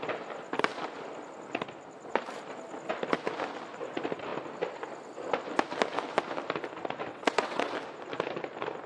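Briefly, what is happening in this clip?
Aerial firework shells bursting in rapid, irregular succession: many sharp bangs and pops over a continuous crackle.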